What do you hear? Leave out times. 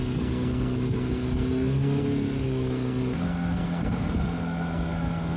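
Motorboat engine running at speed with wind buffeting the microphone.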